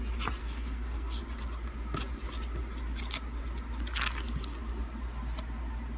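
Clear plastic photo-album sleeves crinkling as the pages are handled and turned, in a few short irregular crackles over a steady low hum.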